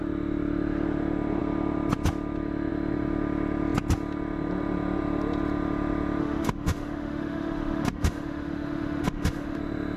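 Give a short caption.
Ridgid cordless narrow-crown stapler firing crown staples through the turf edge into a wooden edging board.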